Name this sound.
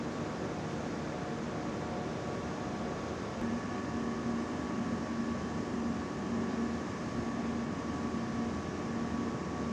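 ventilation fan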